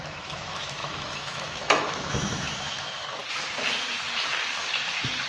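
Fish pieces shallow-frying in hot oil in a nonstick pan: a soft, steady sizzle with fine crackling, and a single sharp knock about one and a half seconds in.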